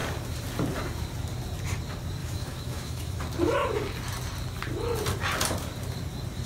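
Maltese puppy giving two short whiny yips, one about three and a half seconds in and a softer one about five seconds in.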